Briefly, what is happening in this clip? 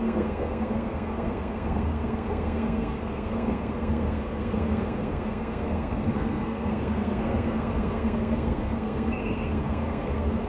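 Twilight Express sleeper train running at speed, heard from inside a passenger coach: a steady rumble of wheels on the rails with a constant low hum underneath.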